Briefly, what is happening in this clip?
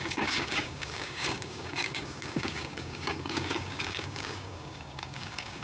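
Paper banknotes being handled and counted by hand: a scattered run of short, crisp rustles and flicks.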